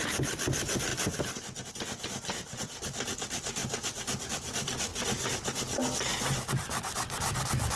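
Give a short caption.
Zucchini being grated by hand on a stainless-steel box grater: quick, even rasping strokes of the vegetable against the metal teeth.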